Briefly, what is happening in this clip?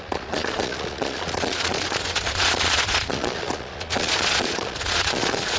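200-gram consumer fireworks going off without a break.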